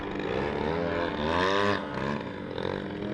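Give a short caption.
Giant-scale Extra 330SC radio-controlled aerobatic planes flying, engine and propeller noise rising and falling in pitch again and again with the throttle.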